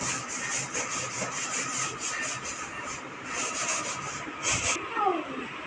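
Rough rubbing and rustling of fabric being handled, in quick uneven strokes, stopping suddenly about four and a half seconds in.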